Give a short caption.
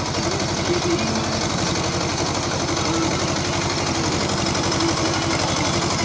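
HMT 2522 tractor's diesel engine running steadily with an even, fast chugging beat as the tractor drives through a flooded field.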